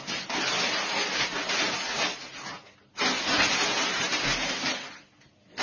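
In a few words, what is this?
plastic bag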